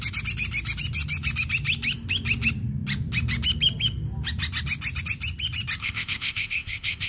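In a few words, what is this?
drongo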